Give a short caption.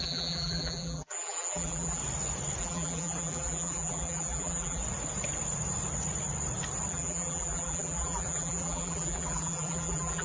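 Crickets and other insects trilling steadily at several high pitches.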